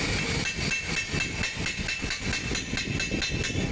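Sharp clicking at an even rate of about four a second, lasting about three seconds, from a hand tool being worked by a mechanic. Under the clicks is a steady rumble and hiss.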